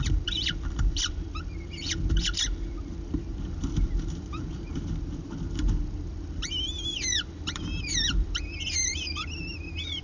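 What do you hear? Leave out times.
Downy peregrine falcon chicks giving high-pitched begging calls while being fed. The calls are quick arched notes that rise and fall, coming in bursts of several at a time.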